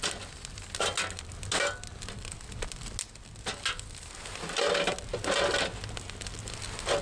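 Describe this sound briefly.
Dry grass tinder and thin twigs rustling and snapping as they are handled and fed into a small fire in a steel box stove.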